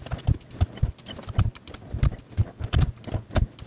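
Computer keyboard and mouse clicking, sped up: quick, irregular clicks and taps, several a second.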